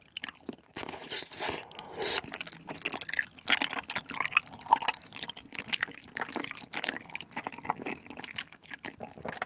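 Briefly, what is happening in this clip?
Close-miked eating sounds of spicy malatang: wide Chinese glass noodles slurped in and chewed with wet, sticky mouth clicks, and crunchy bites of a slice of lotus root.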